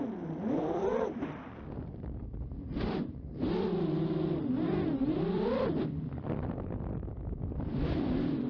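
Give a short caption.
A 7-inch FPV quadcopter's Cobra 2207 2300KV brushless motors spinning Gemfan 7038 props, heard from the onboard camera.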